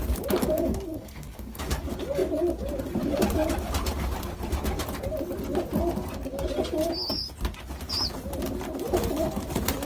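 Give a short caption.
A loft full of young high-flyer pigeons cooing, many overlapping calls at once, with scattered wing flaps and scuffles.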